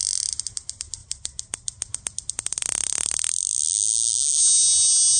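Spark plug snapping across its gap, fired by an RCEXL CDI ignition unit on an ignition tester: rapid, even ticking, several sparks a second, which shows the ignition unit is firing. A faint steady whine comes in over the second half.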